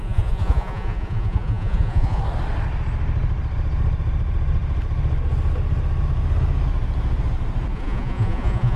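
Motorcycle running at low speed as it slows to a crawl, its engine and the wind rumbling heavily on the microphone.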